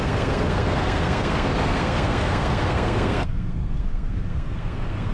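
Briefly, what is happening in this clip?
A four-wheel drive fording a river: water rushing and splashing around the vehicle over the low sound of its engine.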